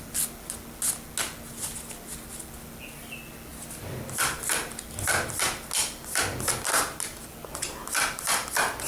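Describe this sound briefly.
Tarot cards being shuffled by hand.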